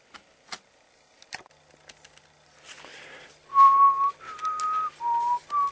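A person whistling a short tune of four clear notes around one pitch, starting about three and a half seconds in, after a few light handling clicks.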